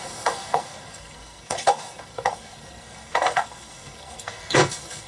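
Scattered light clicks and clinks of a salt container and kitchen utensils being handled while salt is measured out. One sharper knock comes near the end.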